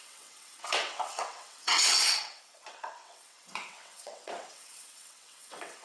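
A reusable silicone food bag being unsealed and opened by hand. There is a click about a second in, then a brief louder scraping clatter about two seconds in, then faint clicks and rubbing as the bag's top is pulled apart.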